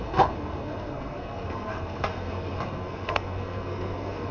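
A spatula stirring steamed tindora (ivy gourd) in a frying pan, clicking against the pan a few times; the loudest click comes about half a second in. A steady low hum runs underneath.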